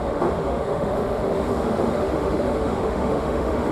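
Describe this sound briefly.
Diesel locomotive hauling a track-inspection car, approaching slowly and growing louder, its engine running with a steady low hum.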